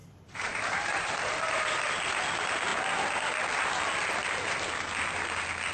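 Crowd applause, starting abruptly about half a second in and cutting off sharply near the end.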